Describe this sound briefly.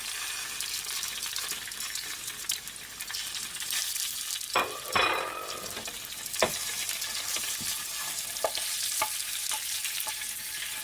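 An egg and a sandwich frying in a frying pan, a steady sizzle. Scattered light clicks of utensils.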